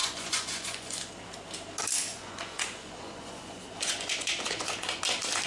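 Hands handling things at a stainless steel mixing bowl: scattered small clicks and taps, a sharper knock about one and a half seconds in, and a quick run of ticks and rustles in the last two seconds. The hand mixer is not running.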